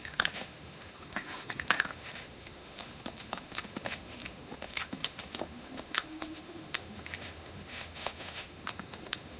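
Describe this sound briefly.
Shih Tzu puppy chewing a crumbly treat: faint, irregular crunches and clicks.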